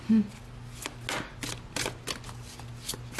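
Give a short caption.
A deck of tarot cards being handled and shuffled by hand.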